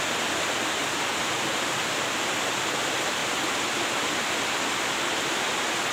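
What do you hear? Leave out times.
Small waterfall cascading over a stepped rock face, giving a steady hiss of rushing water that does not change. The flow is on the low side, the water being down.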